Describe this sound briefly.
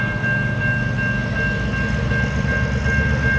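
Diesel locomotive's multi-chime air horn sounding the grade-crossing signal: two long blasts, a short one and a final long one, over the low rumble of the locomotive's engine.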